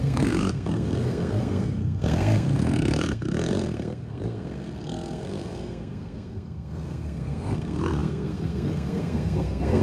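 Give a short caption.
Racing ATV engines revving hard under load on a dirt hill climb, the engine note rising and falling.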